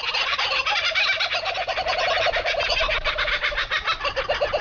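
Nestling birds giving rapid, continuous begging calls while the parent feeds them: a dense run of short chirps, many a second, with a lower run of notes through the middle.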